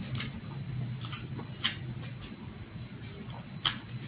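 Close-up eating sounds: sharp lip smacks and mouth clicks while chewing, three loud ones among softer ones, over a steady low hum.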